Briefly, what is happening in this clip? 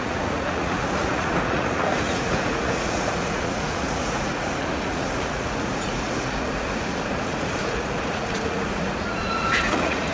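CAT 336F excavator's diesel engine and hydraulics running steadily as it works.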